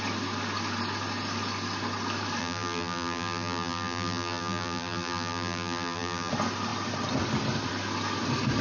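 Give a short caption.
Front-loading washing machine running with its drum turning through soapy rinse water: a steady low motor hum.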